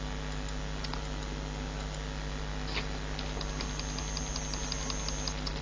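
Computer keyboard keys tapped in a quick, even run of light clicks from a little past halfway, as characters of code are deleted, after a couple of single clicks earlier. A steady electrical hum runs underneath.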